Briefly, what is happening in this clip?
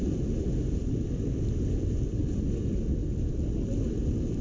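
Steady low rumble of fast river water rushing past an inflatable raft, mixed with wind buffeting the camera's microphone, with a faint hiss above it.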